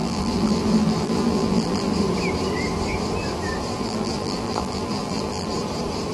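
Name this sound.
insects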